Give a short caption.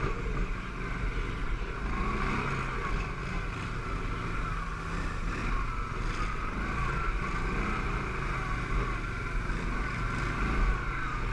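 CFMoto X5 ATV engine running under way through grass, its pitch wavering slightly with the throttle.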